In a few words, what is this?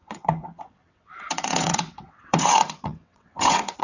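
bolts and nuts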